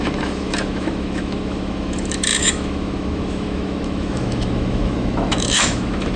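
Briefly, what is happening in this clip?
Screwdriver turning the mounting screws into a metal lock back plate, with a few scattered sharp metallic clicks and scrapes over a steady low hum.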